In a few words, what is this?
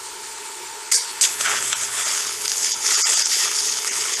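welding arc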